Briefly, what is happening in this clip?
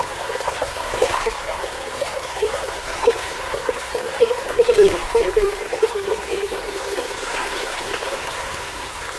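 Aquarium water bubbling and trickling steadily, with a constant stream of small gurgles and pops.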